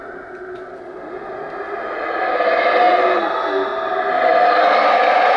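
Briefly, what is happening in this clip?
Yucatán black howler monkeys roaring in two long swelling bouts.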